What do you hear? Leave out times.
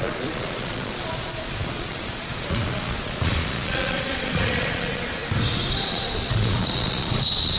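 A basketball being dribbled on a hardwood gym floor.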